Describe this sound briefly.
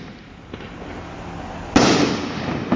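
Consumer reloadable mortar shells firing. A shell is launched from its tube with a sharp report.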